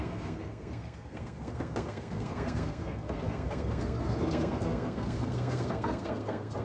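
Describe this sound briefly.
Caterpillar D11 bulldozer's V12 diesel running under load, its engine note shifting now and then, with the steel tracks clanking and a run of sharp knocks and crunches as the school bus's body is crushed.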